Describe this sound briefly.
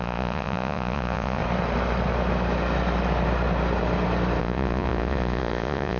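Diesel train running past.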